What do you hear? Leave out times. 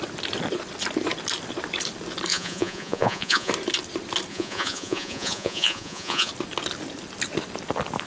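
A person eating close to the microphone: chewing a meal of rice and beef tongue in torch-ginger (kecombrang) sambal, with a steady run of crunches and mouth clicks.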